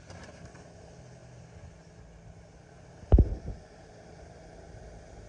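Water under pressure spraying in fine jets from a leaking joint on a buried black plastic water supply pipe: a steady hiss that comes on suddenly just after the start. About halfway through there is one loud, low thump with a smaller knock right after.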